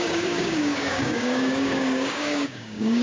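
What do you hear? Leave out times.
Turbocharged RB25DET straight-six in an off-road Nissan Patrol revving under load in mud.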